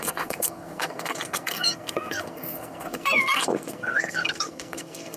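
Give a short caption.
Short, high squeaky animal calls that bend in pitch, heard several times over a scatter of light clicks and a faint steady hum.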